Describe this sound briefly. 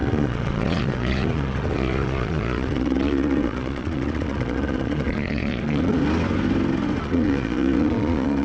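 Off-road trail motorcycle engine running while ridden, its pitch rising and falling repeatedly as the throttle is opened and closed.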